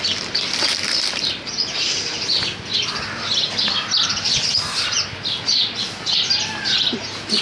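Small birds chirping: a steady run of short, high chirps, two or three a second.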